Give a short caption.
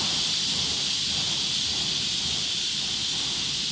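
Two long, loud hisses of air from an automatic industrial vacuum forming machine.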